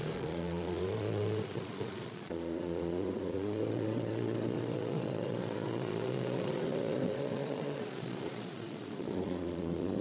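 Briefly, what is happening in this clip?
Tuk-tuk's small engine running in traffic.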